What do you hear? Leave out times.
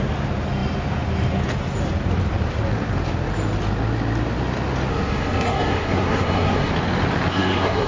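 City street traffic heard from inside a moving taxi: a steady low engine and road rumble.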